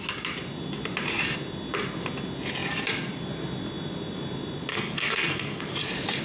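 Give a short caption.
A metal utensil scraping and tapping against a plastic blender jar as thick batter is scraped out, heard as clusters of sharp clicks and knocks with quieter gaps between them.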